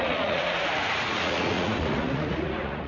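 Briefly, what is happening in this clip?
Two CF-18 Hornet fighter jets passing overhead.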